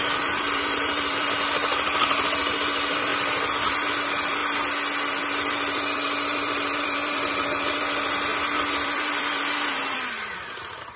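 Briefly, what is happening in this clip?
Electric hand mixer running at a steady speed, its beaters whisking egg yolks in a bowl until they turn pale.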